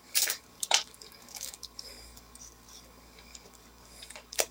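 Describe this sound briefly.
Scissors cutting open a toy's plastic packaging.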